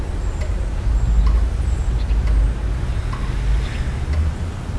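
A clock ticking steadily, over a low rumble of room tone.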